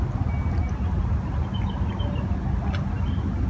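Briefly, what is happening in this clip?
Several cats crunching dry kibble from a bowl.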